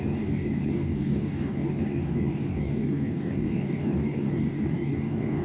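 Steady cabin noise of an airliner taxiing, heard from inside: a low engine rumble with a steady hum.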